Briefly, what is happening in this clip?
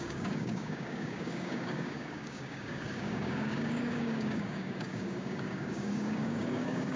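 Toyota 4Runner engine heard from inside the cabin while crawling a rough dirt trail.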